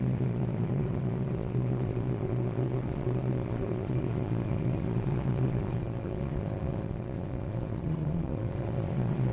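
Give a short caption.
Personal watercraft (jet ski) engine running at a steady cruising throttle, heard close up from the craft.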